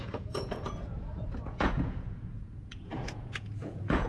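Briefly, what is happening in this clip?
Metal hand tools clinking and knocking on the open cylinder head of the Kobelco SK200 excavator's diesel engine during injector work: a series of sharp knocks and small clicks.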